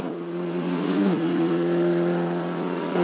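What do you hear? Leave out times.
Renault Alpine A110 race car's turbocharged four-cylinder engine accelerating hard. Its revs climb and cut back at each upshift through several gears.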